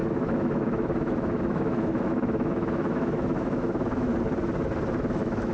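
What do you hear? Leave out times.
Helicopter hovering during an antenna lift, a loud steady drone of rotor and engine.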